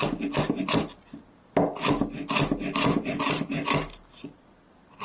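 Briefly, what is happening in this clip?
Wide-bladed kitchen knife chopping red bell pepper on a plastic cutting board: quick runs of sharp knocks on the board.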